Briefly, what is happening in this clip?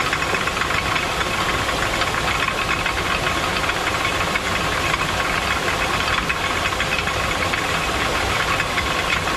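Traditional Nepali water mill (ghatta) running: a steady, rapid knocking rattle over a rushing hiss.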